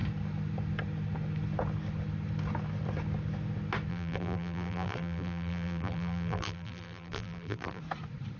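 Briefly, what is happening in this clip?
Plastic parts of a vacuum cleaner being handled and pulled apart.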